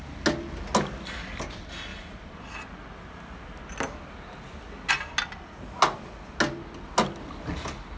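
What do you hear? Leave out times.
Stainless-steel manual yogurt filling machine working with glass jars: sharp metallic clicks and clacks, often two or three in quick succession, as jars are pressed against the actuating plate and filled. A steady low hum runs underneath.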